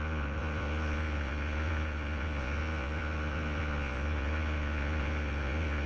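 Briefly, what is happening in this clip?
Renegade paramotor engine and propeller running steadily in powered paraglider flight, a constant loud drone.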